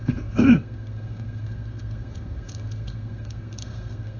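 Masking tape being handled, torn and pressed down: faint crinkles and scattered ticks over a steady low hum. Under a second in, a brief wordless vocal sound with a falling pitch is the loudest thing.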